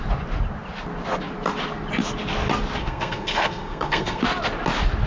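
Tennis ball being struck by rackets and bouncing during a doubles rally on an artificial grass court: about six sharp knocks over four seconds, with a scuff of footsteps in between.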